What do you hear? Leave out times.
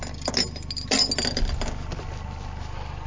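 Handling noise on a boat.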